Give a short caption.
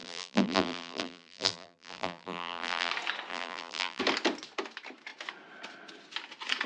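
A person talking, with repeated knocks and clunks from things being moved in and around the open cabinet under a kitchen sink.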